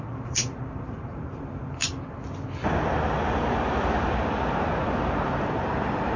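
Two sharp clicks of a disposable lighter being struck, then from about three seconds in a steady hum of distant city traffic.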